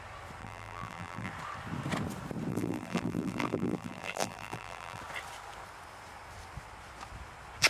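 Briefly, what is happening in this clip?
Horse cantering on grass.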